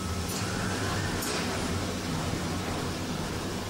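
Otis Europa 2000 lift heard from inside the car: a steady low machinery hum, with two faint clicks in the first second and a half.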